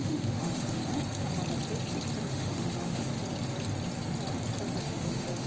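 Batter-coated chicken pieces deep-frying in hot oil: a steady sizzle full of fine crackles.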